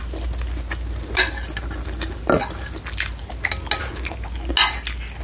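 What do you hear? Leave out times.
Close-miked chewing of beef meatballs and noodles, with wet mouth clicks, and a metal spoon clinking and scraping in the soup bowl. Sharp clicks come irregularly.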